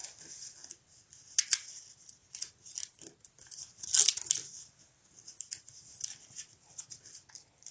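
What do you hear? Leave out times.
A sheet of paper being folded by hand: quick, irregular rustles and scrapes as fingers press and run along the creases.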